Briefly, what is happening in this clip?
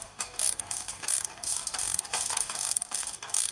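Socket ratchet with a deep socket clicking in quick runs as its handle is swung back and forth, tightening the nut on a 3/8-inch carriage bolt through a steel gate hinge.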